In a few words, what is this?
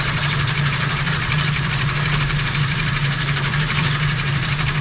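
tractor and baler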